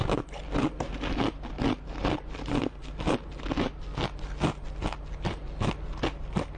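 Biting and chewing of blue jelly: a fast run of short clicks, about three or four a second.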